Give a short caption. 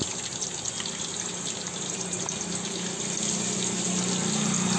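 Battered chicken lollipops deep-frying in hot oil in an iron kadai, sizzling steadily with many small crackles.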